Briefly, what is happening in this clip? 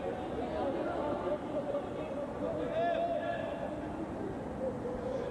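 Footballers' voices shouting and calling to one another across the pitch, echoing in a near-empty stadium.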